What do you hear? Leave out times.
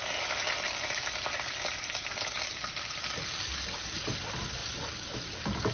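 Sliced garlic, onion and curry leaves sizzling in hot oil and ghee in a nonstick saucepan: the tadka (tempering) for dal, with the mustard seeds already popped.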